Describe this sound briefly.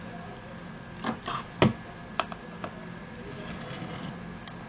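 Hands scraping and rubbing at a smartphone's metal midframe.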